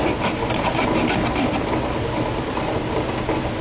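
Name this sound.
thermometer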